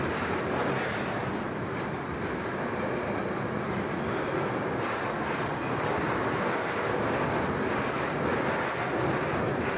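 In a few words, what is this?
freight train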